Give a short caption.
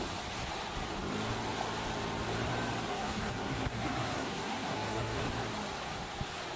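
Bass boat's outboard motor running at speed over a loud rush of water and air off the hull.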